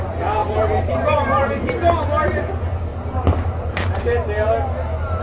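Players and spectators calling out on the field, heard as distant shouting voices over a steady low hum, with one sharp thud a little past the middle.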